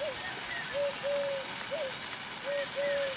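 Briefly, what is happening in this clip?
Rural outdoor ambience: short chirping calls repeating at two pitches, one low and one high.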